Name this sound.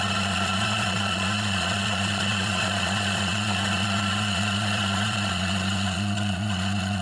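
coffee grinder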